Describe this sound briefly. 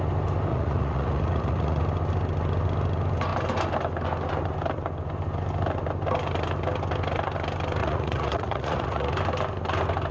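The Lombardini LDW 1503 three-cylinder diesel of a ProTrac MT8 minitractor runs steadily, driving a Farmi CH 160F disc wood chipper through the PTO. Scattered light clicks and knocks come through over it.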